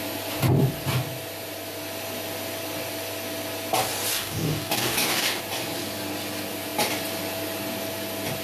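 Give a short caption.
Canister vacuum cleaner running steadily, with scattered knocks and clatters throughout.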